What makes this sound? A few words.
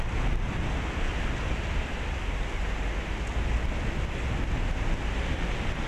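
rain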